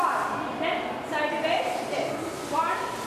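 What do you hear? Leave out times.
Speech: a woman's voice talking.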